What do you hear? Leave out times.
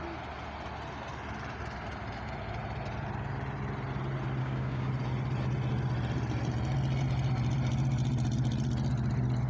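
Race cars driving slowly past one after another in a return convoy down a hillclimb course, their engines running at low revs rather than at race pace.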